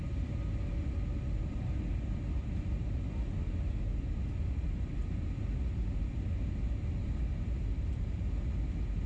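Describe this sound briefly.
Steady cabin noise inside an Airbus A320neo descending to land.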